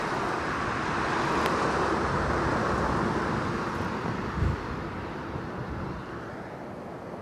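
Cars passing on the road, a steady rush of tyres and engines that is loudest early and slowly fades toward the end, with a brief low thump about four and a half seconds in.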